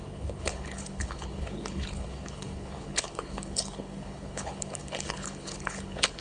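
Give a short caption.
Close-miked chewing of cheesy spaghetti in tomato sauce with sausage: wet mouth smacks and clicks, with a few louder slurps of noodles.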